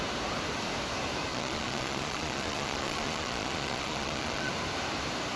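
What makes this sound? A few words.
waterfall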